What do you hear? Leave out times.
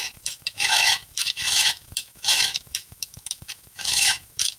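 Flat file worked by hand across a saw chain's raker (depth gauge) through a raker gauge, taking down a raker that sticks up just a little above the gauge.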